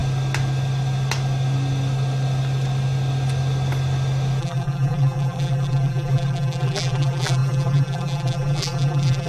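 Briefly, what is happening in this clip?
Steady low hum of a fan or motor running at the repair bench, with small sharp clicks of hand tools working on a phone.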